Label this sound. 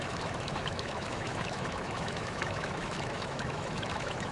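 aquarium water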